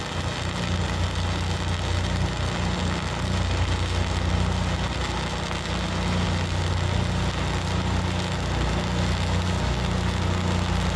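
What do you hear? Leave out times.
Flux-cored arc welding: 1/16-inch self-shielded wire burning in a steady, unbroken crackle and hiss during a continuous pass, fed from a Lincoln 305D engine-driven welder at about 25.5 volts. A steady low hum runs underneath, typical of the welder's engine running.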